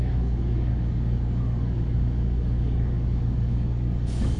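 Running noise of an Osaka Metro 22 series subway car heard from inside the car: a steady, loud low drone from the motors and wheels as the train slows. About four seconds in, a sudden hiss starts.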